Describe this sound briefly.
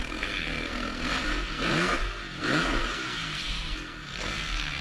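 Kawasaki KX450F four-stroke single-cylinder motocross bike ridden hard on a dirt track, heard from the rider's helmet. The engine revs rise and fall through the gears, with a few brief throttle cuts.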